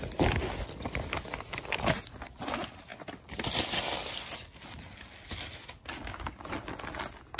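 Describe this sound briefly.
Handling noise: a soft bag being rummaged and a paper-wrapped sandwich crinkling as it is pulled out.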